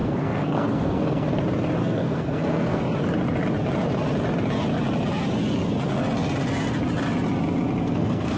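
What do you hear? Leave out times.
Many small motorcycle engines running and revving together in a dense crowd of underbone bikes, a loud, steady din with voices mixed in.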